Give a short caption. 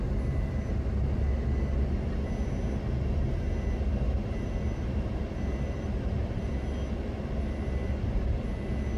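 A car's engine and tyres rumble steadily, heard from inside the cabin while driving slowly. A faint high tone keeps breaking on and off over the rumble.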